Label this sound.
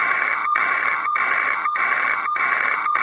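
buzzing tone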